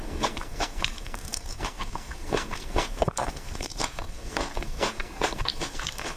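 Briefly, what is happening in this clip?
Close-miked eating: a person biting and chewing cherry tomatoes, with a dense run of wet mouth clicks and smacks.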